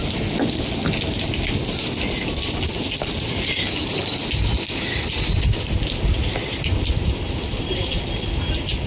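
Water spraying from a row of nozzles on a cleaning pipe along the top of solar panels and running down the glass: a steady hiss of spray with scattered drips and splashes.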